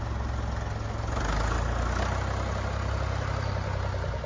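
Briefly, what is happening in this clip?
International McCormick 523 tractor's diesel engine, just started and idling steadily.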